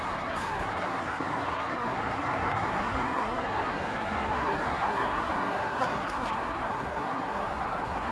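Steady road traffic noise from the bridge overhead: a dense rushing hiss of passing vehicles that swells a little in the middle and eases again.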